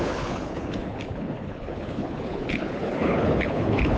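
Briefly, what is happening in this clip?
Small waves washing and breaking against jetty rocks, with wind buffeting the microphone.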